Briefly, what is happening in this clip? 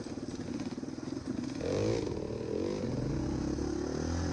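Yamaha Serow 225 trail bike's single-cylinder four-stroke engine running under way, its revs rising and falling as the throttle is opened and closed on a rough dirt track.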